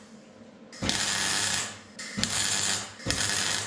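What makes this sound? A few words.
welder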